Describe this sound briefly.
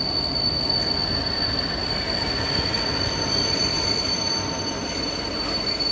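Freight train of hopper wagons hauled by a Class 66 diesel locomotive rolling slowly in over the rails, with a steady high-pitched wheel squeal over a low rumble.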